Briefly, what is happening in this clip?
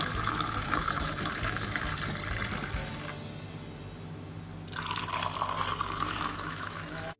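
Hot milky tea poured from a saucepan into a mug.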